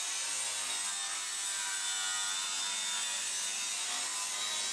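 Hand-held power tool cutting through sheet steel: a steady, loud, hissing cut with thin high whining tones, the blank for a new body panel being cut out.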